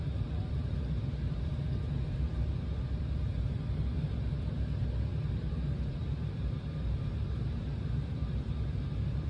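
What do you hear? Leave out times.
Cabin noise of an Embraer E170 airliner in flight, heard from a window seat over the wing. Its twin turbofan engines and the rushing air make a steady, even low rumble, with faint steady engine tones above it.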